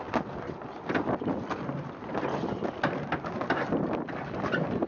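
Wind buffeting the microphone aboard a sailing schooner, with water rushing and splashing along the hull in short irregular gusts.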